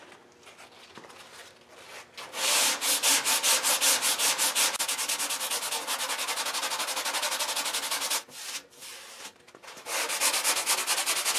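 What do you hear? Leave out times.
Hand block sanding of body filler on a car fender with 100-grit sandpaper.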